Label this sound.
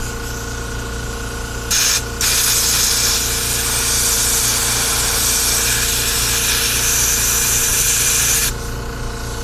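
spray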